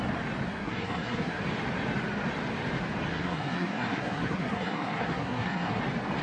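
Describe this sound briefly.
Indian Railways electric locomotive's multi-note horn: a shorter sounding.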